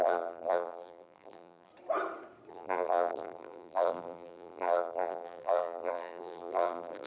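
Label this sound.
dog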